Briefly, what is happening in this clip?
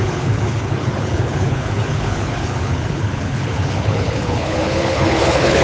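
A pack of dirt late model race cars running hard around a dirt oval, their V8 engines loud and steady together.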